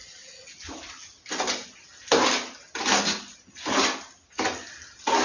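A spoon or ladle stirring thick, wet chicken curry masala in a cooking pot. It makes a row of short, squelching scrapes, a little faster than one a second.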